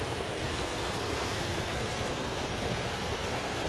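Small waterfall pouring through a narrow rock cleft into a frothing pool, a steady rush of water close to the microphone.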